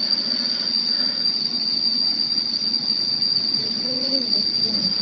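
An insect's steady, high-pitched trill, unbroken, over a low outdoor hiss.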